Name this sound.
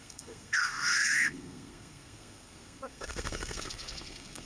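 black grouse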